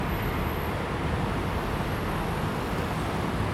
Civic Boulevard, Taipei City - Traffic Sound
Traffic Sound
Zoom H2n MS+XY